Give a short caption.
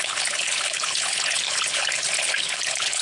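Water trickling and splashing steadily as it spills from one clay pot into the next in a small terracotta-pot tabletop waterfall fountain.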